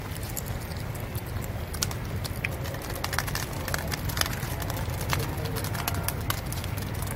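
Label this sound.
ambience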